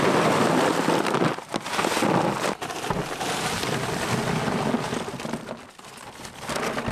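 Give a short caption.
Red lava rocks pouring from a plastic bag into a bin, a continuous clatter and crunch of rock on rock.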